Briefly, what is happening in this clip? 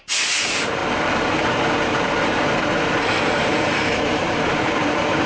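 A few light rubs and taps of handling.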